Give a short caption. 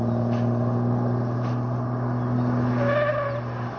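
Diesel engine of a Volkswagen Constellation truck running under way with a steady note.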